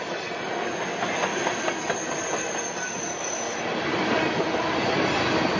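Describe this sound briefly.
Empty coal hopper cars of a freight train rolling past on curved track, steel wheels rumbling and clicking on the rails.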